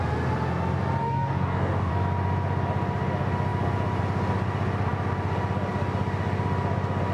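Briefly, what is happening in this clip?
KiHa 40 diesel railcar under way.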